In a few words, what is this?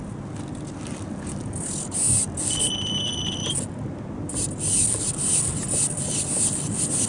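ornithopter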